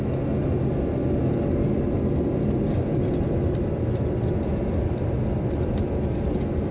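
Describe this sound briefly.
Ferrari 360's mid-mounted V8 heard from inside the cabin while driving.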